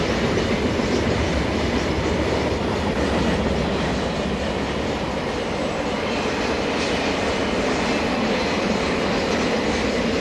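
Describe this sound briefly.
HO scale model freight train rolling past close by, a steady, unbroken noise of the cars' wheels running on the track as boxcars and hoppers go by.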